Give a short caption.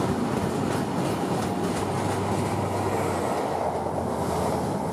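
A long loaded freight train of covered steel-coil wagons rolling past close by, wheels clattering over the rail joints.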